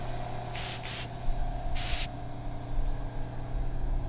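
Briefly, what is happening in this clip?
Compressed air hissing from an air blow gun.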